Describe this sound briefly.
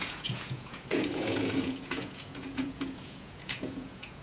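Pull-back spring motor of a Cada Technic brick-built toy truck whirring in short runs as it is pulled back and let go again and again, with knocks of the plastic wheels and bricks on a wooden table between runs.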